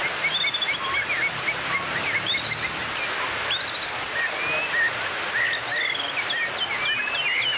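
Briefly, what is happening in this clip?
White-rumped shama (murai batu) singing: a continuous run of varied chirps, trills and short whistled glides, over a steady hiss of background noise.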